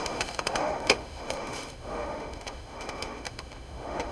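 Handling noise from a light camera tripod being carried and adjusted: a string of small clicks and knocks, one sharper click about a second in, over rustling.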